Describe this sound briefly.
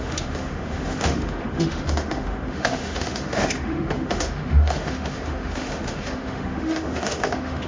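A softbox being assembled by hand: its white diffuser cloth rustling and scattered small clicks and knocks from its rods and fittings.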